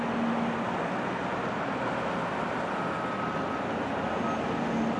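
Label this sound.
excavator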